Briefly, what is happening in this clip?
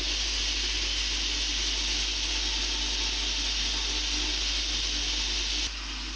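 Water running from a tap into a bathroom sink as a steady hiss.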